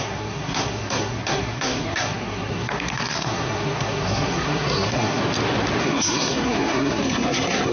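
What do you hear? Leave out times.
Metal clicks and clinks of a worn motorcycle roller chain being handled at a steel bench vise.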